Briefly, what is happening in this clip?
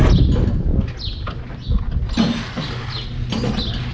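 Open-air workshop ambience.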